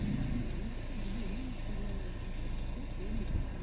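Steady low rumble of a car idling, heard from inside the cabin, with quiet talk over it.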